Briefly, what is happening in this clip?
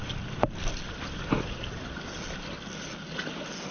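Steady wind and water noise with scattered light clicks.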